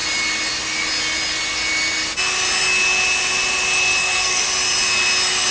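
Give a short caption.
Electric hand mixer whisking egg whites into meringue.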